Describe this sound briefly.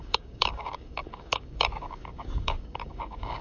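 Walking with a body-worn camera.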